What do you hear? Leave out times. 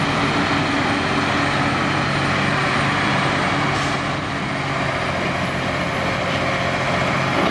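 Komatsu PC300LC-6 excavator's six-cylinder turbo diesel engine running steadily while the machine works.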